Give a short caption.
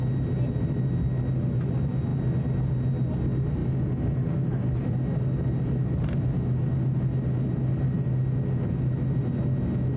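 ATR 42-600's Pratt & Whitney PW127-series turboprop engines and propellers at taxi power, heard from inside the cabin: a steady low drone with a thin high whine over it.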